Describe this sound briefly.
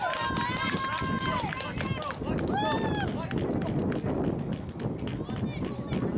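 Crowd of spectators shouting and cheering.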